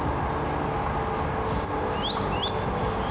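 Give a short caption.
Small songbirds singing.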